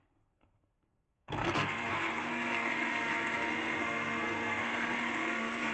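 Countertop blender: a few faint clicks as the lid is handled, then the motor starts suddenly about one and a half seconds in and runs loud and steady with a constant hum, blending carrot, apple, citrus and strawberries with water into a smoothie.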